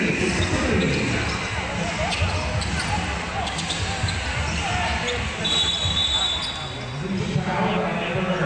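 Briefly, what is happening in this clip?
Basketball dribbled on a hardwood court under the chatter and shouts of a crowd in a large arena.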